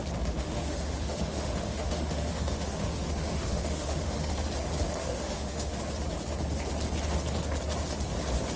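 A fishing boat's engine runs steadily under a constant rush of sea water, with scattered light clatter as tuna land on the deck.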